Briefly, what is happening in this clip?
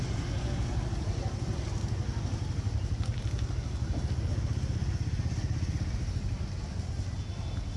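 Busy open-air market lane: people talking over a steady low rumble of motorcycles and traffic.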